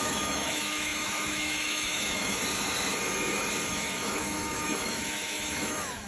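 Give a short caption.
Electric blower running steadily at full speed, a high motor whine with rushing air, its nozzle blasting dust out of a refrigerator's condensing coil.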